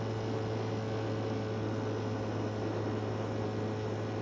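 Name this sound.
motorcycle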